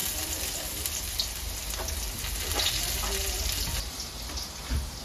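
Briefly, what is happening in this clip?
Garlic, onions and tomatoes sizzling in hot oil in a wok, stirred now and then with a spatula.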